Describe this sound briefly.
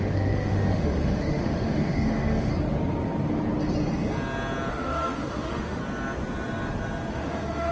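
5-axis CNC milling machines cutting metal: a dense, steady machining noise.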